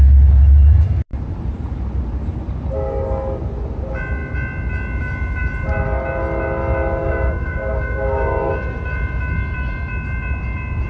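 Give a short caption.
Railroad grade-crossing warning bell ringing steadily while a train's horn sounds several blasts of a chord, some long and some short, over a low rumble.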